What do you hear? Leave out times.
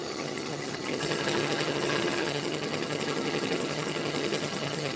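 Clutch-motor industrial sewing machine: the motor's steady hum, with the machine stitching slowly under a lightly pressed pedal and a hand easing the handwheel.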